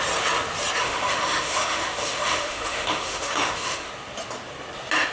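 Tomato and spice masala sizzling in a pressure cooker pot as a spatula stirs and scrapes through it. A few sharp knocks of the spatula against the pot come in the second half, the loudest near the end, while the sizzle quietens.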